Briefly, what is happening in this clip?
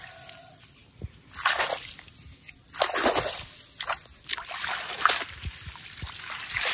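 Water splashing and sloshing in irregular bursts as a mesh net trap holding eels is rinsed by hand in shallow muddy water.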